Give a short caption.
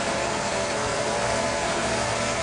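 Automatic car washing machine running, a steady mechanical hum with a constant hiss.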